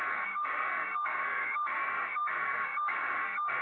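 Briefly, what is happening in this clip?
A steady, loud buzz pulsing quickly and evenly without change.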